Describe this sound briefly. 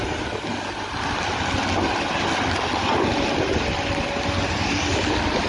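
Case 9030B hydraulic excavator running and working its boom, arm and bucket: a steady diesel engine note with a whine that comes and goes as the hydraulics are used, and a few sharp clanks from the arm and bucket.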